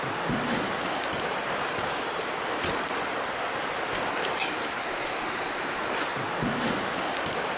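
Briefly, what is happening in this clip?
Shrimp and clams sizzling on a grill grate over charcoal: a steady hiss with scattered small pops.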